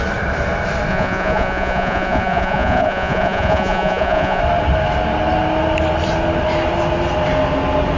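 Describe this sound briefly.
E233 series 6000 subseries electric train accelerating away from a station, heard inside the car: the inverter and traction motors give a whine of several tones that rise steadily in pitch, over a constant rumble of wheels on rail.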